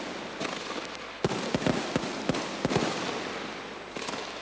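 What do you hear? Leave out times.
Fireworks going off.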